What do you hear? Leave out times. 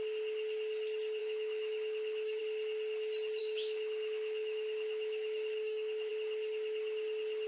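A steady pure tone, around 432 Hz, holds throughout under a jungle recording of birds.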